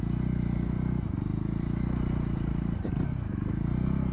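Voge 300 Rally's 300 cc single-cylinder engine running at fairly steady revs as the motorcycle rides along.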